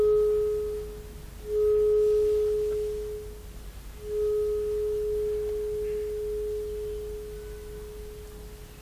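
Solo clarinet playing the same soft, pure note three times with short breaks between, the last held for about five seconds and fading away.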